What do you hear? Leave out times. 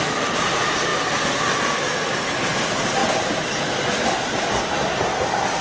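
Electric commuter trains running on elevated tracks: a steady loud din of wheels on rail, with motor whines that glide up and down in pitch.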